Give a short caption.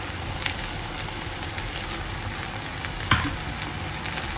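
Rice and mango puree sizzling steadily in a stainless steel pan over a high gas flame, with faint crackles as the last of the cooking water boils off.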